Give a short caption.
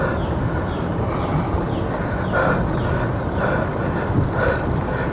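Bicycle riding along a concrete forest path: a low, steady rolling and wind noise.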